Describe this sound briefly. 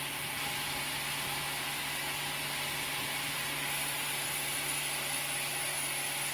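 A large band sawmill running steadily, with its drive and band blade making a continuous even hum without breaks.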